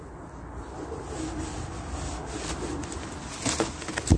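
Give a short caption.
Pigeon cooing in low, repeated phrases, from an Uzbek two-crested pigeon loft.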